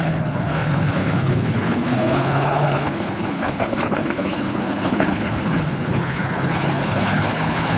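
Sports cars driving past one after another, among them a Porsche Boxster and a Mercedes-AMG C63 with its V8. Engines run steadily with brief rises in pitch as they accelerate away.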